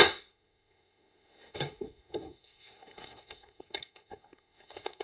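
Football trading cards handled by hand: two sharp snaps right at the start as the cards are flicked, then faint, scattered rustling and sliding of the cards.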